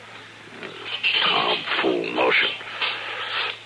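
A man's wordless vocal reaction as he swallows a dose of medicine powder: a sigh, breathy grunts and a falling groan of distaste. A low steady hum from the old broadcast recording runs underneath.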